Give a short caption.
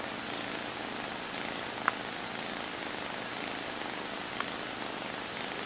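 A domestic cat purring faintly and steadily.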